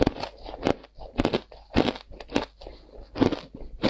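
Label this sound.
ice chewing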